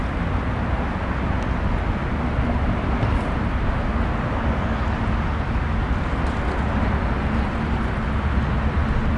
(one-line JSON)
{"title": "Binckhorst, Poolsterstraat, Den Haag - Poolsterstraat", "date": "2012-11-14 13:00:00", "description": "Recorded with Zoom H4n Portable Digital Recorder", "latitude": "52.07", "longitude": "4.33", "timezone": "Europe/Amsterdam"}